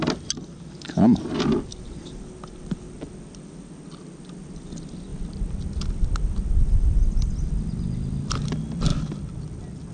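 Metal fishing pliers clicking and scraping against a hook stuck deep in a bass's mouth, in scattered sharp clicks, with a low rumble of handling in the middle.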